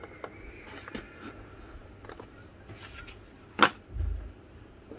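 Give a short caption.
Cardboard packaging being handled: scattered light taps, knocks and rustles of the box and its molded paper insert.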